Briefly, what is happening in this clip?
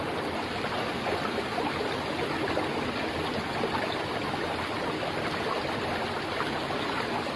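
Mountain stream flowing over and around boulders: a steady, unbroken babble of running water.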